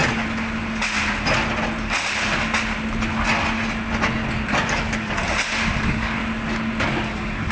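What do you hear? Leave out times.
A backhoe loader's engine runs steadily as its bucket breaks apart a building's concrete and wooden walls. Repeated cracking, splintering and crashing of falling debris run all through it.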